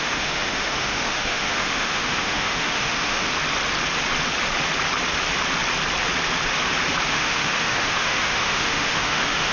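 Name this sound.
river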